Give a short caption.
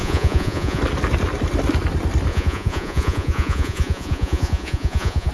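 Motorcycle engine running as it rides along a rough stony dirt track.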